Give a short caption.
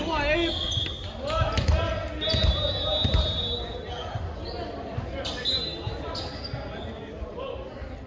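Echoing gym sound at a volleyball match: players and spectators talking and calling out, with a volleyball bouncing on the hardwood court and scattered sharp knocks, plus a few high squeals.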